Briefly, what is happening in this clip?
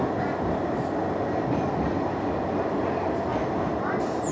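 Interior running noise of a Blackpool Flexity 2 tram on street track: a steady rumble of motors and wheels on rail.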